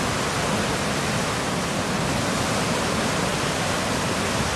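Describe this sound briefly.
Whitewater of a surfable river standing wave, the Eisbach wave, a steady unbroken rush of fast water churning below a bridge.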